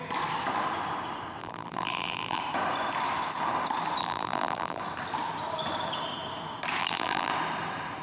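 One-wall handball rally: the small rubber ball slapped by hand and striking the wall and floor again and again, with sneakers squeaking on the court.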